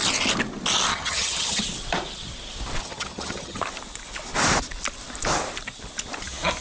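Several pigs drinking at a plastic water drum, slurping and splashing in irregular noisy bursts with scattered clicks; they are messy drinkers.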